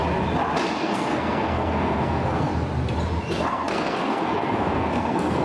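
Racquetball ball being struck during a doubles rally: sharp cracks of the ball off racquets and the court walls, echoing in the enclosed court, once about a second in and several in quick succession near the four-second mark, over a steady hum.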